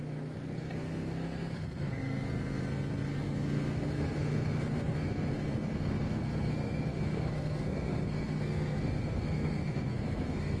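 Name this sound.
motorcycle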